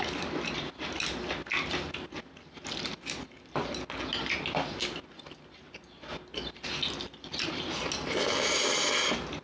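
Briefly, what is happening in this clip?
Close-up eating sounds: chewing.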